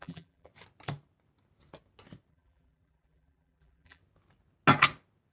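Tarot cards being shuffled by hand and dealt onto a wooden table: a string of short papery swishes and taps, then one louder burst of card noise about four and a half seconds in.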